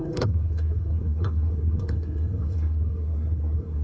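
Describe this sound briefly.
Boat's bow-mounted electric trolling motor humming steadily.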